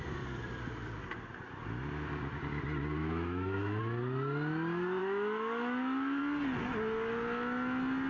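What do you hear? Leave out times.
Motorcycle engine heard from inside the helmet over steady wind noise, pulling up through the gears.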